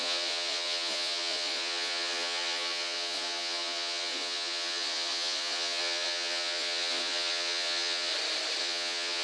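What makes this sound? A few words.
hair dryer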